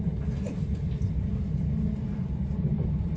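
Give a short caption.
Steady low rumble inside the carriage of a Southern Class 377 electric multiple unit running along the line.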